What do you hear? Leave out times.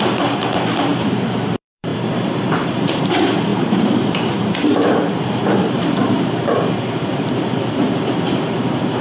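Working bakery kitchen: a steady machine hum under scattered light knocks and clicks of handling and tools.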